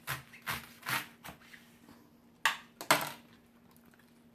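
Chef's knife cutting through stacked bok choy leaves onto a wooden cutting board: a series of short cuts and knocks, about six in all, the loudest two a little over halfway through.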